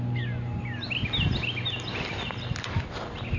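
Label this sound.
fishing reel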